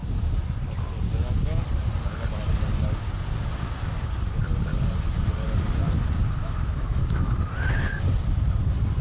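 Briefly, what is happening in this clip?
Wind buffeting the microphone of a camera held out on a selfie stick during a tandem paraglider flight.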